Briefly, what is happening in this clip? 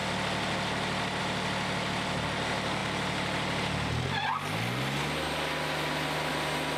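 Wood-Mizer LT40 Wide portable sawmill's engine running steadily.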